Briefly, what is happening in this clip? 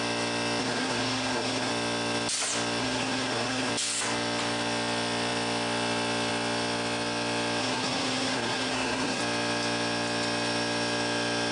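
An air compressor runs steadily while a pneumatic can crusher cycles.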